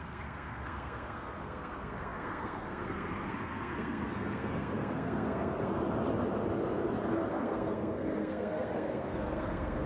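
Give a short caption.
Road traffic going by.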